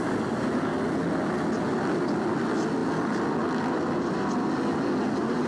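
A pack of BriSCA F1 stock cars with V8 engines running together, making a loud, steady drone of many engines at once.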